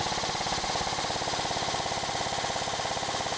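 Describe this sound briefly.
ICS CXP-UK1 MTR airsoft electric rifle firing one long full-auto burst.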